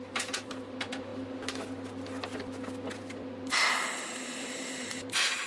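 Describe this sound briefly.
TIG welding arc hissing over the steady hum of the welder. It gives way to a run of light metallic clicks and knocks as steel plates are set against a magnetic welding square.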